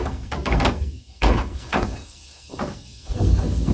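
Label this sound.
knocking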